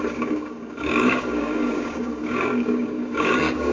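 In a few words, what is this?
car exhaust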